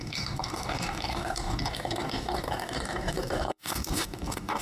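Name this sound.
pouring liquid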